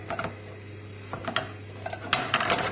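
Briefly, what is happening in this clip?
Wire potato masher pounding boiled potatoes in a saucepan, its metal head knocking and scraping against the pan bottom in quick, uneven strokes.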